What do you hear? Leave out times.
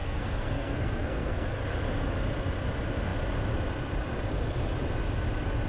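Kawasaki Ninja 250's parallel-twin engine running at a steady cruise, almost buried under heavy wind rush on the action camera's microphone.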